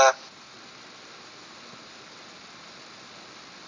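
A recorded male voice reciting Quranic Arabic from an Iqro learning app holds its last note and cuts off suddenly about a third of a second in. After that there is only a steady faint hiss.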